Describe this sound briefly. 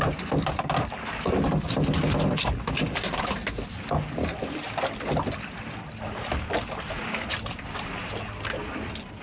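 Small fishing boat drifting at sea, water slapping and lapping against the hull.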